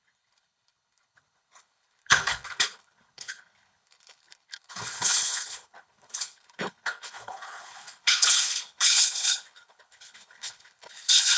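Plates and cutlery clinking and clattering in a string of short bursts as a table is set, starting about one and a half seconds in.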